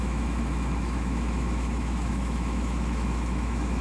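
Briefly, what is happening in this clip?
An engine running steadily and loudly.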